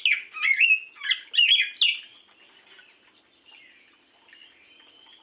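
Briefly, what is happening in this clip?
Oriental magpie-robin (kacer) singing.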